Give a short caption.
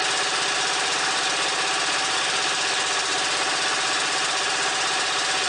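Small air-cooled petrol engine running at a steady speed, driving the hydraulic pump of a homemade firewood processor.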